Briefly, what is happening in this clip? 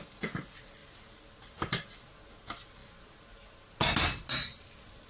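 Kitchenware clinking as fish paste is scraped from a plastic food-processor bowl into a stainless-steel pot: a few light clinks.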